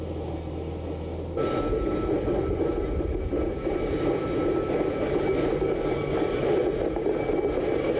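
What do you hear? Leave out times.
Diesel switcher locomotive hauling a Titan IV rocket on its rail transporter along the track: a steady low engine drone.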